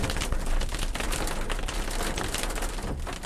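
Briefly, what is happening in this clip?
Loud, steady rush of rain and wet-road tyre noise heard from inside a car's cabin, with a heavy low rumble underneath.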